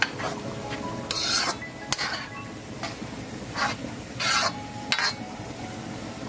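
Metal spoon stirring a thick tomato, pepper and onion sauce in a wok, with a few harsh scrapes of the spoon against the pan over a steady low sizzle of the sauce on the heat.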